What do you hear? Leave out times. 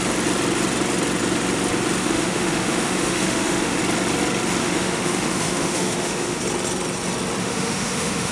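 Belaire gas air compressor's 13 HP Honda single-cylinder engine (GX390) being pull-started.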